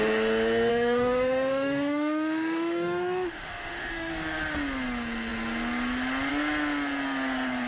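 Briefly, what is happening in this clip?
A 350 racing motorcycle's engine, heard from on board, revved hard on track. The revs climb, drop suddenly at each gearshift, and dip and pick up again through the corners.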